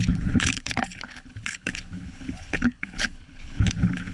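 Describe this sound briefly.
Off-road motorcycle engine running at low, uneven revs as the bike pushes through tall grass and brush, with many sharp knocks and swishes of stems and branches striking the bike and camera.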